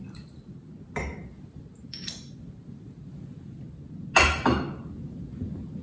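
Light clinks of a glass cruet and its glass stopper being handled, then two louder clinks in quick succession about four and a half seconds in as the glass cruet is set back down on its tray.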